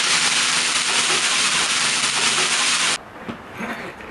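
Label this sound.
frying pan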